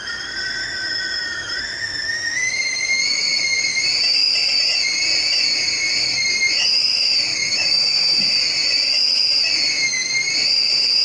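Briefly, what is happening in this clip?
Glass stovetop whistling kettle whistling at the boil.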